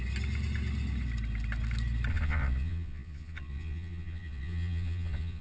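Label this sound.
off-road vehicle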